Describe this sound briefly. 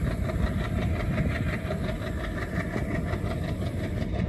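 Diesel-hauled passenger train running at speed, heard from an open coach door: steady noise of wheels on rails and rushing wind.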